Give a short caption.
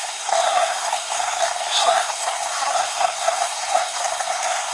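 Steady background hiss with faint scattered ticks.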